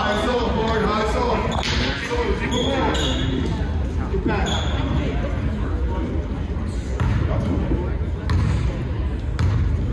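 Basketball bouncing on a gym floor: a few scattered sharp thuds, one about a second in and a cluster in the second half, over voices echoing in a large gym.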